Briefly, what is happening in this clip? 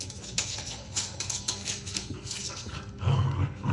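A Pomeranian and a Keeshond play-fighting.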